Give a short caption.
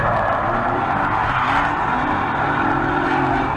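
Engine-swapped BMW E46 Compact drifting, heard from inside the cabin: the engine revs up and falls back over and over as it is held in the slide, with tyre squeal and skid noise from the sliding tyres.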